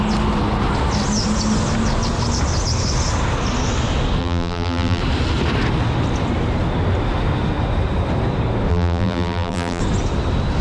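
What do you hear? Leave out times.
Electric go-kart driving on an indoor track: a steady rumble of tyres and rushing air, with a few brief high squeals.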